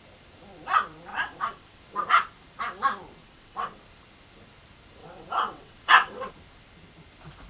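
Puppy barking: a quick run of short barks, then two or three more a little later.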